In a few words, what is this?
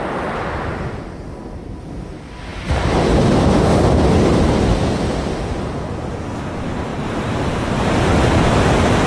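waves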